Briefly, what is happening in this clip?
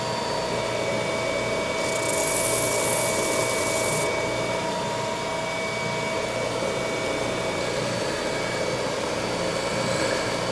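Benchtop spindle sander's motor running steadily with a constant whine.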